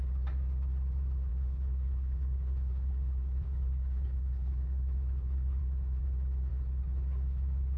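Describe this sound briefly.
Side-loader log truck's engine idling with a steady low drone.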